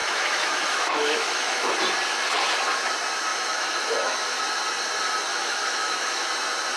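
Steady whirring hiss in the room, with two short clicks about a second and two and a half seconds in.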